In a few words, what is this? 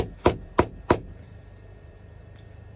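hammer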